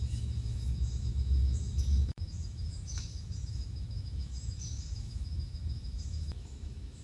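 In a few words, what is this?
campfire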